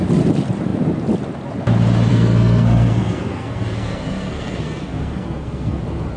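Boat engine running steadily under wind noise on the microphone. A louder low engine hum starts abruptly about one and a half seconds in and eases after a second and a half.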